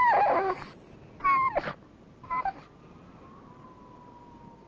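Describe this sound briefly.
Akita dog whimpering: about five short, high whines that fall in pitch, with a faint thin whine held between them.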